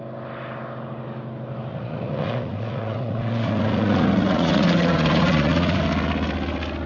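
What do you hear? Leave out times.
Radial-engined vintage warbirds flying past.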